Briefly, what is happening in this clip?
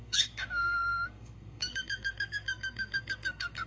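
Cockatiel chirping rapidly during a peekaboo game with a hand.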